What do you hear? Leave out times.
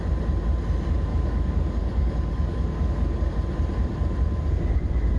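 Norfolk Southern freight train rolling past with a steady heavy rumble.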